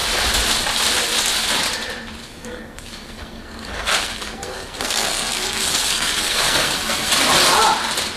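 Blue protective plastic film being peeled off the stainless-steel front of a microwave, crinkling and crackling throughout, with a short sharp snap about four seconds in.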